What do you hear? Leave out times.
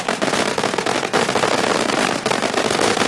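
Aerial fireworks display by Fratelli Ponte: a dense, continuous barrage of shell bursts and crackling.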